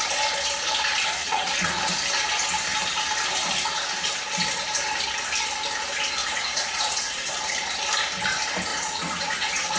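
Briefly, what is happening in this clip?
Water running steadily from a tap in a small tiled bathroom, a continuous hiss.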